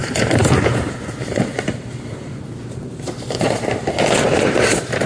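Paper documents rustling and crinkling as they are handled and passed over, in a few short spurts with soft clicks, busier in the second half.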